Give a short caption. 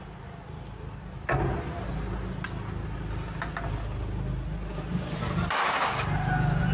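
Pliers and steel parts clinking and scraping in a truck's rear wheel hub as a splined gear shaft is pulled out, over a steady low hum.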